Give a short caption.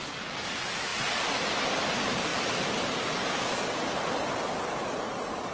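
Stormy sea.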